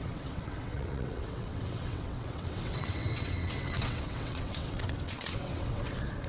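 Light clicks and knocks from handling a metal laminating mold and screen glass, clustered in the middle, over a steady low hum. A brief high-pitched tone sounds about two and a half seconds in.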